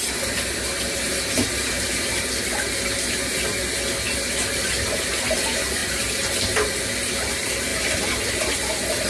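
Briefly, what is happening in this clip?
Kitchen sink faucet running steadily while hands are washed under it.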